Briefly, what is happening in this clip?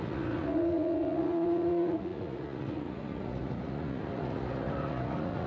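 Porsche 997 GT3 RS's naturally aspirated 3.6-litre flat-six heard from inside the cabin while being driven hard on a race track. The engine note climbs in pitch under throttle and drops sharply at gear changes and lifts for corners, several times over.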